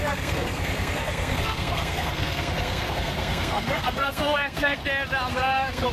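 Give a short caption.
Engine of a wooden river boat running steadily with a fast, even chugging, with voices of passengers mixed in.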